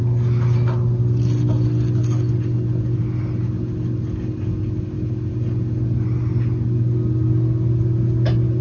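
Light scratching and rustling of a Dzungarian hamster clambering over its wire cage platform and into paper bedding, clearest a second or two in, over a steady low hum. A single sharp click near the end.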